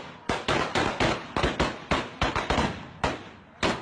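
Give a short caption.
Celebratory gunfire: rifles fired at random into the air, dozens of sharp shots in an irregular string, often two or three close together.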